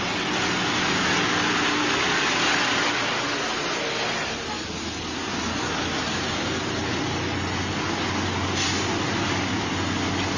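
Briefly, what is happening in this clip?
Heavy lorry diesel engines running close by, a loaded tipper truck on a steep grade among them.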